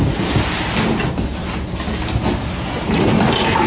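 Handling noise of cast-iron decor pieces on a wooden tabletop: a light knock just after the start, then a short spell of rummaging and clatter about two and a half seconds in.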